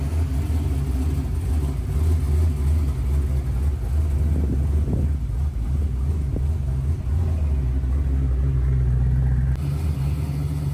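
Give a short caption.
Car driving under way: the steady low drone of a 1973 Chevy Caprice convertible's twin-turbo LS V8 engine with road noise.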